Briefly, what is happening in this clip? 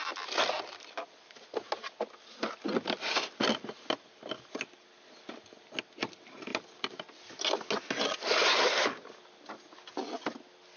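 Fishing gear being moved around in a small boat: a run of clicks, knocks and scrapes from plastic tackle boxes and cases being picked up and set down.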